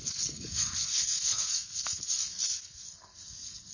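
Small tools scraping and scratching into damp packed sand as a sand sculpture is carved, in a quick, uneven run of rough strokes that eases somewhat after about three seconds.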